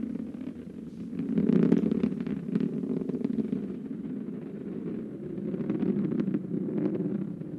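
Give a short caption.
Atlas V rocket's RD-180 main engine and five solid rocket boosters heard from a distance during ascent.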